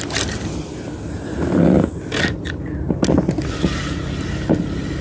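Spinning rod and reel being handled in an inflatable boat: scattered sharp clicks and scrapes, with a short louder rush of noise about two seconds in.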